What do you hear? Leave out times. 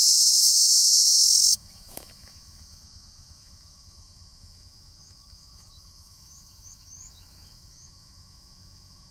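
Cicada singing.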